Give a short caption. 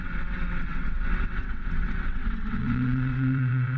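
Traxxas T-Maxx 3.3 nitro RC truck's small two-stroke glow engine, heard close up from a camera on the truck. It idles.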